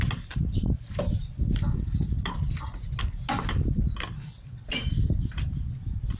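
Metal spoon pressing watermelon flesh through a plastic colander to strain out the juice, with irregular clicks and scrapes as the spoon knocks against the colander over a low rumble.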